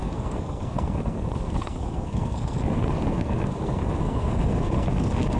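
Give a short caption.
Wind buffeting the microphone of a camera on a mountain bike riding fast downhill, over the low, steady rumble of knobby tyres on a dirt trail.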